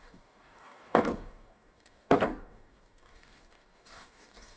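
Two loud wooden knocks about a second apart, each ringing briefly: rough-sawn boards knocking against the timber roof framing as they are passed up.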